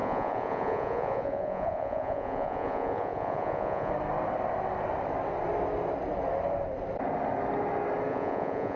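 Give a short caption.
Unimog off-road truck's engine working hard as it drives through deep muddy, icy water, with the wheels churning and splashing.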